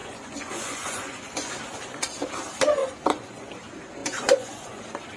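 Metal spatula scraping and knocking against a cooking pot while stirring chunks of beef in oil and spices, with several sharp clinks, the loudest about four and a half seconds in.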